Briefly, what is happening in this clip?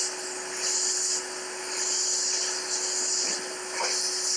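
Hot air rework station blowing on a MacBook Pro logic board to desolder the EFI firmware chip.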